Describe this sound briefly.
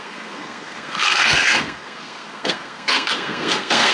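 Metal drywall knife scraping joint compound in a mud pan and across the wall: a string of irregular short scrapes.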